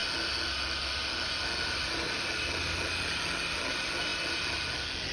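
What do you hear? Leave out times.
Corded dual-action (random orbital) polisher running on its slowest setting, its soft buffing pad working compound into scuffed car paint.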